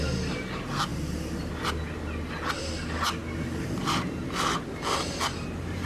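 Metal palette knife scraping and spreading acrylic paint across a stretched canvas in short strokes, about two a second.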